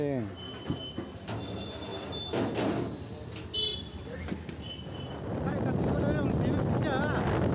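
A few short sharp clicks and knocks as a cover is stretched and fitted over a scooter seat, then, about five and a half seconds in, steady wind noise on the microphone from a moving scooter, with voices over it.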